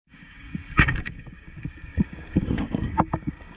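Muffled underwater noise heard through a camera housing, with a sharp crack about a second in: a speargun firing at a fish. Scattered knocks and clicks follow.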